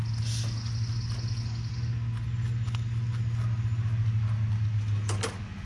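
A motor running steadily with a low drone that drops away about five seconds in, with a high trill for about two seconds near the start.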